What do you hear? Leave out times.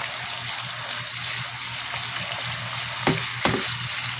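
Coconut milk simmering in a nonstick pan with a steady sizzling hiss, while a wooden spatula stirs through tuna and moringa leaves, knocking and scraping against the pan now and then.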